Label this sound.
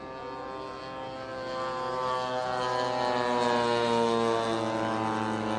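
RC plane engine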